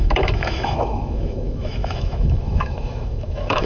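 Scattered clicks and knocks of fishing gear being handled in a small fiberglass boat, the loudest just before the end, over a steady low rumble.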